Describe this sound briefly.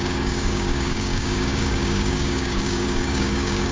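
Stick-welding arc crackling and buzzing as railroad spikes are welded to a steel loader bucket.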